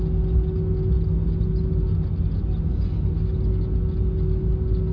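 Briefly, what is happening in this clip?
Cabin noise inside an Airbus A320-216 taxiing on the ground, heard from a seat over the wing. A steady low rumble with a steady hum tone from its CFM56 engines running at low taxi power.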